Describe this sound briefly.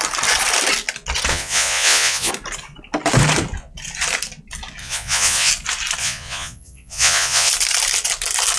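The foil wrapper of a 2020 Bowman Baseball Jumbo pack being torn open and crinkled by hand, in repeated bursts of crackling.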